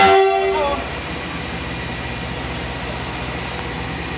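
A short train horn blast of under a second, sagging slightly in pitch as it ends. It is followed by the steady low rumble of the CC 300 diesel locomotive's engine as it moves in slowly to couple.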